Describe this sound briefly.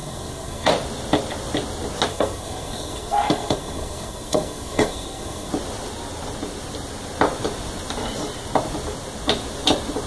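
Irregular metal clicks and light knocks as parts of a Brastemp washing-machine mechanism are handled and fitted on its shaft.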